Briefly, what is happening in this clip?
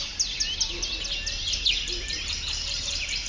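Outdoor birdsong chorus: many small birds chirping and trilling in rapid runs, with a few sharper single chirps standing out now and then.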